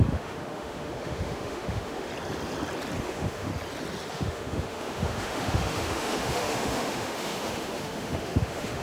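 Small waves washing over a rocky lava shoreline and tide pools, a steady rush of surf, with wind buffeting the phone microphone. A brief loud gust of wind on the microphone comes right at the start.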